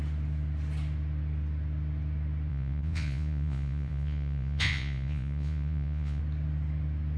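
Steady low motor-like hum with a few short rustles and scrapes of cleaning bottles being handled, the loudest about four and a half seconds in.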